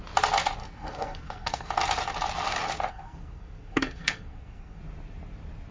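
Dry cat kibble poured from a tray into a bowl, rattling in a few short pours and a longer one of about a second. Two short clacks follow about four seconds in.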